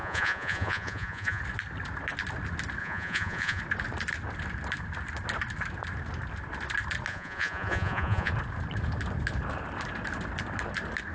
Saint Louis, Senegal - Sardines Feeding, Senegal River
Hydrophones in the Senegal River recording the sounds of sardines feeding from the Faidherbe Bridge. Hydrophones by Jez Riley French, recorded on Zoom H4 recorder.